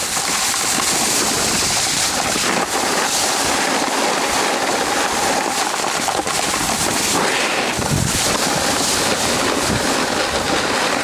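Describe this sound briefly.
Continuous scraping hiss of snow under a rider sliding down a groomed slope, mixed with wind noise on the microphone.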